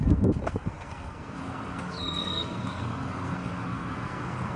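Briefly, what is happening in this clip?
A steady low motor hum from a distant engine.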